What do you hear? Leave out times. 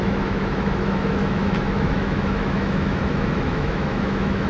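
Electric locomotive humming steadily, a low even tone over a constant wash of noise.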